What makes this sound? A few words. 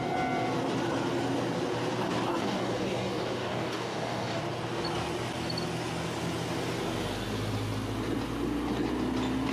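level crossing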